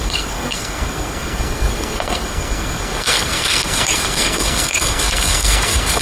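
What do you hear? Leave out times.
A few light clicks.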